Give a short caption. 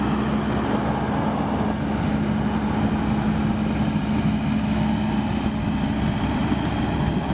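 Kubota four-cylinder turbo diesel engine of a 2015 Kubota SVL75-2 tracked skid steer running at a steady speed, with a constant low hum.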